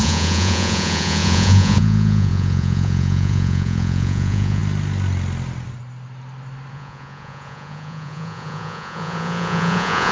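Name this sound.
car engine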